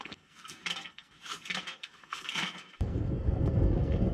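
Wood pellets rattling and clinking against the metal of a small wood-burning tent stove as they are fed in. About three seconds in, a sudden loud, low rumble of the pellet fire burning hard in the firebox takes over, with a faint steady whine.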